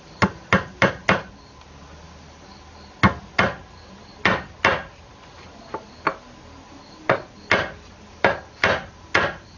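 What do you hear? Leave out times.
Claw hammer driving nails to fix a steel door hinge onto a thick wooden plank.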